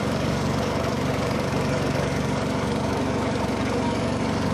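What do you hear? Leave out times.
Small air-cooled boat engine running steadily, a constant mechanical drone with no change in speed.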